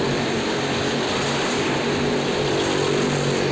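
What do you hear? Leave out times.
Engines of motorcycles and a car running hard as they circle the vertical plank wall of a Well of Death drum, a loud, steady drone throughout.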